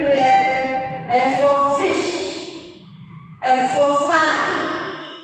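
A woman's voice talking in two phrases with a short pause about two and a half seconds in.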